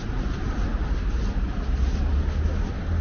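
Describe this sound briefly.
City street ambience: a steady low rumble of traffic.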